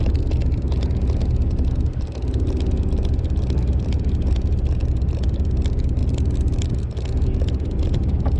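A boat engine running steadily with a low hum, with many small clicks and ticks scattered over it.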